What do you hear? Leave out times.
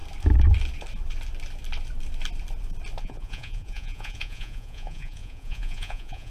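Underwater ambience of a rocky reef: a steady fine crackling of many small clicks.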